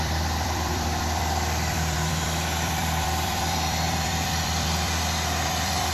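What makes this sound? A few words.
tractor engine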